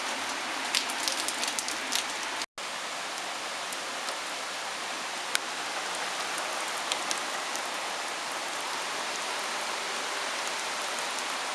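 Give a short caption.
Torrential rain in a cloudburst, a steady dense hiss with close drops ticking sharply.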